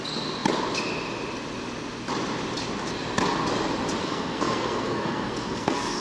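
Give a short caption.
Tennis ball struck back and forth in a rally on an indoor hard court.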